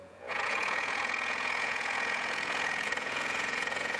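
Makita scroll saw: a click, then about half a second in the saw starts running, its blade reciprocating steadily as it cuts through the wooden cutout.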